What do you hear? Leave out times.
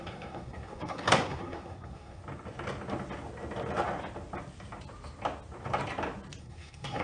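Hands working a bundle of stiff electrical wires and a wire connector inside a fluorescent light fixture: irregular rustling, scraping and small clicks.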